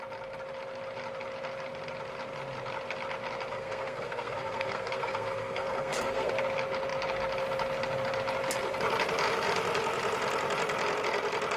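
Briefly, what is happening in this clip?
Milling machine running, its cutter facing a metal part flat: a steady whine over a dense cutting noise that grows louder as the cut goes on. It is a heavy cut, deep enough that the part is close to being torn out of the vise.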